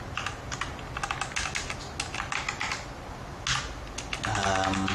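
Computer keyboard typing: irregular key clicks, with one louder keystroke about three and a half seconds in.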